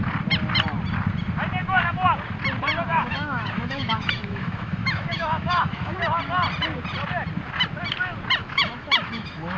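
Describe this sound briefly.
Birds honking over and over in a dense series of short, bending calls, with the sharp knocks of galloping polo ponies' hooves on turf.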